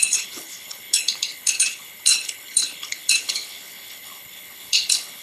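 Metal chopsticks and spoons clinking against china plates and bowls while eating. A string of sharp, ringing clinks comes in small clusters, with the last two near the end.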